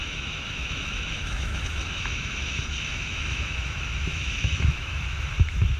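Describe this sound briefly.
Tandem paramotor engine running steadily in flight, with wind buffeting the microphone.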